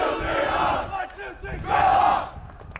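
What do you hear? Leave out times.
A soccer team chanting together in a pregame huddle.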